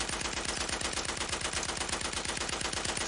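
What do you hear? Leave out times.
Heavy machine gun firing one long, unbroken stream of rapid shots.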